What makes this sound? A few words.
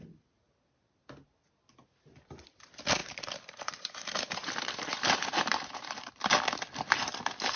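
card pack wrapper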